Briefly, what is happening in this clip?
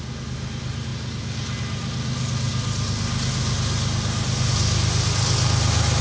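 Two Norfolk Southern diesel locomotives heading an intermodal train approach, their engines' low drone growing steadily louder as they near.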